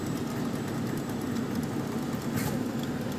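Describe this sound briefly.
Steady low hum of running lab equipment, with a few light clicks scattered through it.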